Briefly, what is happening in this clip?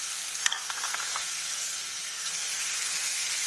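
Raw minced chicken sizzling in a frying pan of onion, ginger-garlic paste, oil and a little water as it is stirred and spread with a spatula. The sizzle is steady.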